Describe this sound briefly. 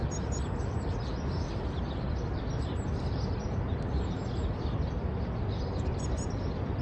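Small birds chirping again and again over a faint, steady outdoor hiss.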